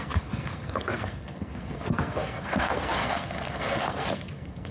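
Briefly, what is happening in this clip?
Cardboard card box being opened and a stack of foil-wrapped trading-card packs pulled out.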